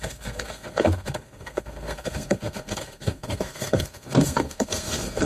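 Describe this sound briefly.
Small screwdriver driving screws back into the stereo mounting in a car dashboard: irregular small clicks, scrapes and rattles of metal against plastic.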